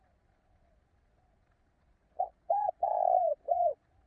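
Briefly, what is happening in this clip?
Female spotted dove cooing.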